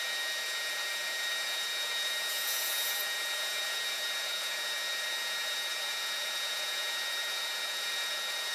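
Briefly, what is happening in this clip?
Table saw running a single dado blade: a steady whir with a high motor whine.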